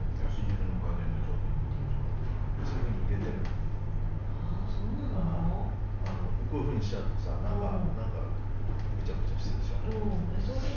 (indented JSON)
{
  "title": "koishikawa korakuen gardens, tokyo - enjoying afterwards",
  "date": "2013-11-13 17:05:00",
  "description": "wooden restaurant atmosphere with a kimono dressed lady",
  "latitude": "35.71",
  "longitude": "139.75",
  "altitude": "21",
  "timezone": "Asia/Tokyo"
}